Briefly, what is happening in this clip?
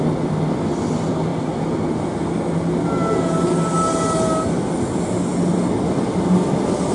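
Greater Anglia intercity train of Mark 3 coaches, propelled by a Class 90 electric locomotive, rolling slowly through the station with a steady rumble and short wheel squeals several times on the curve.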